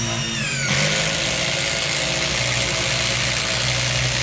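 Aimsak 22V cordless impact driver driving a 200 mm self-drilling screw under load. The motor's high whine drops in pitch over the first second as the load builds, then the hammering runs on steadily.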